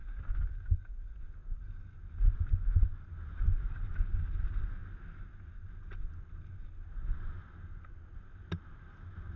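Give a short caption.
Downhill mountain bike running fast over rough trail: uneven rumbling and thumping from the bike over bumps, with a few sharp knocks, under wind rushing across the helmet-mounted camera's microphone.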